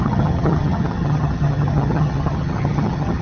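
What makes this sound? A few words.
car interior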